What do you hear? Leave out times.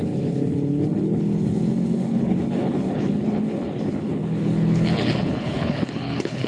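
Subaru Impreza rally car's flat-four engine revving hard, its note climbing and dropping again and again as it accelerates out of and lifts into tight corners.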